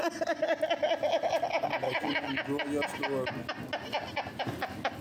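A woman laughing hard: a quick run of high-pitched "ha" sounds, several a second, that keeps going without a break.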